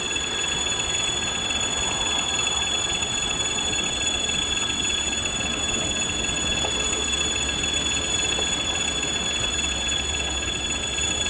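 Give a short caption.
Level-crossing warning signal sounding continuously: a steady high-pitched alarm tone warning road traffic to stop for a train.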